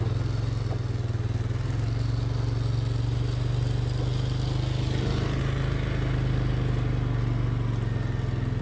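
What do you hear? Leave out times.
Polaris Magnum ATV engine running steadily under way, heard from on board the machine.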